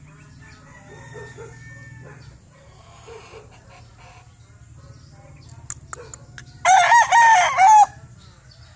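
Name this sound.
rooster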